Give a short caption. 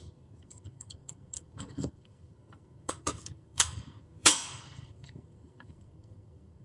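A black carbine being handled and readied.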